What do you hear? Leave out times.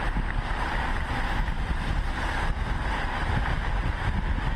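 Steady rush of wind on the microphone of a camera riding along on a bicycle, with the noise of car traffic on the road alongside.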